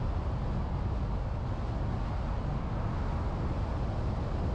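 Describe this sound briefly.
A car driving steadily along a road: constant road noise from the tyres and engine, mixed with wind.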